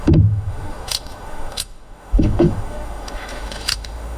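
A handful of separate sharp metallic clicks and clacks from a Llama XV .22 LR pistol's slide and magazine being worked by hand to clear a stovepipe jam.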